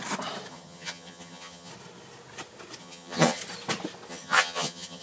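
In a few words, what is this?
cardboard box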